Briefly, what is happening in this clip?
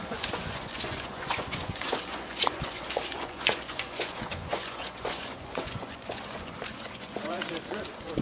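Footsteps of two people walking on a concrete sidewalk.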